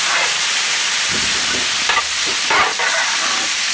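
Pieces of meat frying in a large metal cooking pot as they are stirred: a steady sizzling hiss, with a few scrapes and knocks against the pot about two to three seconds in.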